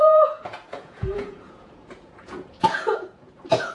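A person cries out with a short rising wail, then coughs several times in pain, the mouth burning from an extremely hot chili-pepper chip.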